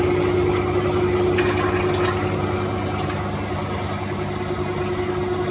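LG F14U1JBS2 direct-drive washing machine running near the end of a Speed 14 cycle: a steady low hum with a steady mid-pitched whine, slowly growing quieter.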